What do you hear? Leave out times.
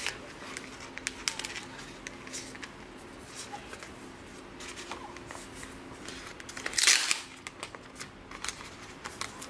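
Unboxing handling noise from Apple packaging: cardboard trays and a sheet of clear plastic film being lifted and handled, giving scattered clicks and crinkling rustles.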